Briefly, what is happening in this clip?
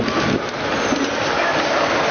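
Road traffic running steadily.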